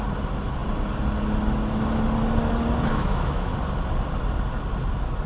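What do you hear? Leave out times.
BMW M340i's B58 turbocharged inline-six, fitted with an aftermarket cold air intake, accelerating hard, heard from inside the cabin.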